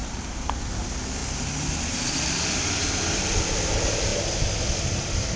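Gillig low-floor city bus with a Cummins ISL diesel and Allison automatic transmission pulling away and accelerating, its engine note rising in pitch over a few seconds with a growing hiss. A short loud knock right at the end.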